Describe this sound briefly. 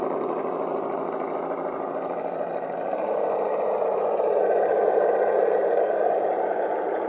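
Electric motor and gearbox of an RC scale crawler whining as it creeps along, the pitch rising and falling with the throttle.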